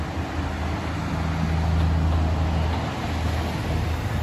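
Two-car diesel railcar train (Kiha 37 and Kiha 38) passing close by, its diesel engines droning steadily, getting louder over the first couple of seconds.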